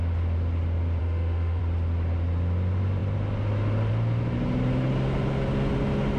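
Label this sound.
engine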